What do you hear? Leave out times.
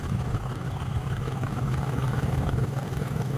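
Class 50 diesel locomotive's English Electric 16-cylinder engine working hard as the train pulls away.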